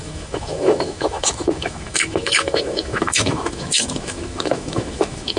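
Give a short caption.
Close-miked eating of grilled chicken and rice: chewing and biting, with irregular sharp clicks and crunches from the mouth.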